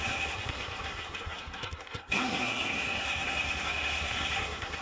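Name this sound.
engine starter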